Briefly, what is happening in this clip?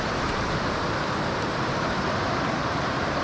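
Ocean surf washing in over a shallow sandy beach: a steady wash of noise.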